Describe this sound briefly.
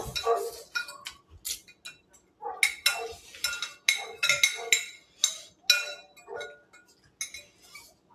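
Metal spoon and fork clinking and scraping against plates and bowls during a meal, many short clinks at uneven intervals.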